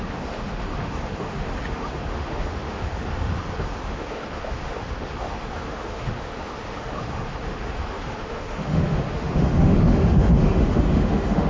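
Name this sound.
thunderstorm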